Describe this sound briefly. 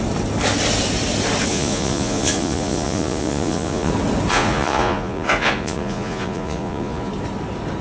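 Knife work on a wooden cutting board.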